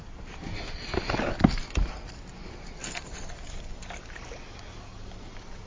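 Fishing gear being handled in a jon boat: scattered clicks and rustling, with a thump about one and a half seconds in, over a steady low rumble.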